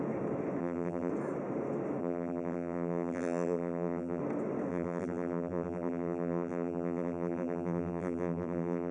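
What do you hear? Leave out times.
Steady cabin noise of an Airbus A320 taxiing: idling engines and the rumble of the wheels rolling over the taxiway, heard from inside the cabin.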